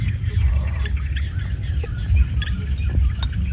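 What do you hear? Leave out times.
Rural outdoor ambience: insects trilling steadily with a few short bird chirps, over a low rumble and some light scattered clicks.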